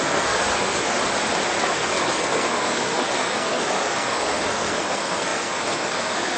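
A steady, even rushing noise like rain or running water, with no changes in level.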